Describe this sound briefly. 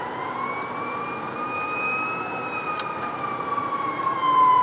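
Emergency vehicle siren wailing.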